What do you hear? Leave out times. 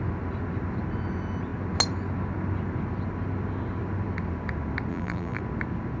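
Golf driver striking a ball off the tee.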